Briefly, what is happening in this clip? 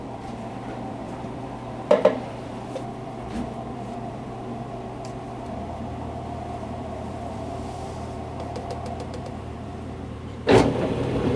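Kitchen sounds over a steady low hum: liquid poured into a steel mixer bowl, with scattered clinks and knocks.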